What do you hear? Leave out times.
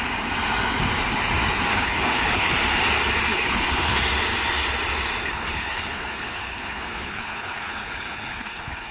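Electric train passing by.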